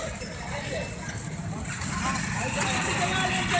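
Several voices talking at once over a steady low rumble of street traffic and engines.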